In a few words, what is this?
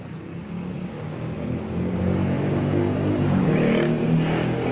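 car engine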